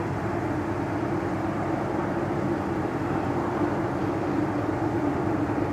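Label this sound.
vehicle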